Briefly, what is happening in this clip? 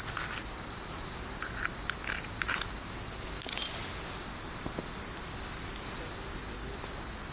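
Night insects singing in one unbroken high-pitched drone, with a few brief clicks and rustles as fuel and paper are handled and lit in a steel fire pit.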